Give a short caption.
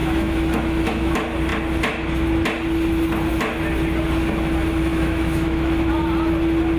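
Belt-driven drum sander running with a steady hum, powered through pulleys from a diesel engine, as a curved wooden chair-back slat is worked against the spinning sanding drum.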